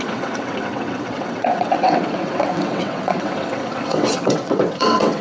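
Simmering curry being stirred in a stainless steel pot: soft liquid bubbling with a few light clicks, and a sharp metallic clink that rings briefly about four and a half seconds in.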